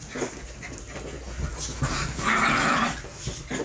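A dog whimpering and grumbling while begging for treats; the longest, loudest grumble comes about two and a half seconds in.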